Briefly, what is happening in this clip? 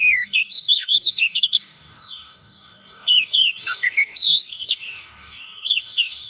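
Oriental magpie-robin (kacer) singing in full voice.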